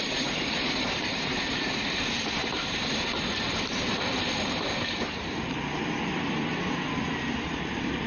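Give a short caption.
A steam locomotive hissing steam, with some clatter of rolling stock.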